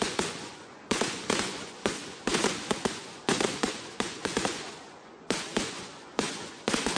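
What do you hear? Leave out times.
Fireworks display finale.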